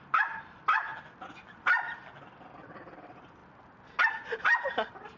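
Red-lored amazon parrot giving short, loud bark-like calls: four in the first two seconds, then a quick run of several more just after four seconds in.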